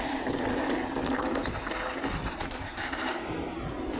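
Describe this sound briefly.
Mountain bike rolling fast down a gravel trail: tyres crunching over loose stones while the bike rattles over the bumps, a dense run of small clicks and knocks.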